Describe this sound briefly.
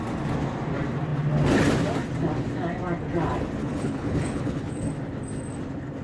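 City bus engine running, heard from inside the bus: its drone shifts in pitch as the bus drives.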